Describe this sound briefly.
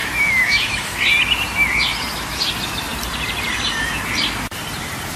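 Small birds chirping faintly, a scatter of short chirps and quick rising and falling whistles in clusters, over a faint low hum.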